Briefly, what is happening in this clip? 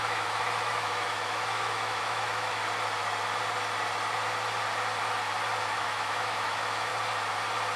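Honda CBR650F's inline-four engine idling steadily.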